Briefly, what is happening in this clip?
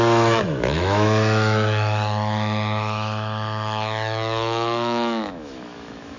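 Engine and propeller of an aerobatic radio-controlled airplane in flight, the throttle worked up and down constantly.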